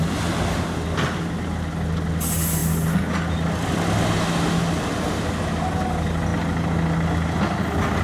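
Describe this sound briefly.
Hino dump truck's diesel engine running steadily.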